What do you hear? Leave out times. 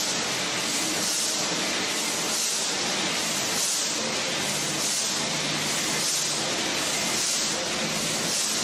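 Burmeister & Wain 884-VF-150 stationary diesel engine running just after start-up: a loud, steady hissing noise with a slow, even pulse.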